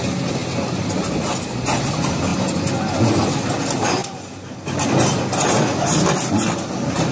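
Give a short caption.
Large Volvo crawler excavator's diesel engine running steadily under load, with repeated knocks and scraping of stone as its bucket works a marble block loose.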